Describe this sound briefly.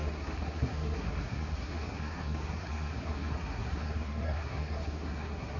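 Mercedes-Benz intercity bus's diesel engine idling steadily with a deep, even rumble.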